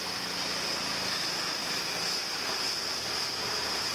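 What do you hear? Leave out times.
Road traffic passing at close range: a steady mix of car and motorcycle engines and tyre noise, under a constant high-pitched buzz.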